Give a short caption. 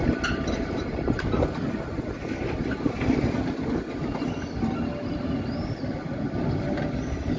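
Sóller's vintage wooden electric tram rolling past on its street track, steel wheels rumbling on the rails, with a few clicks.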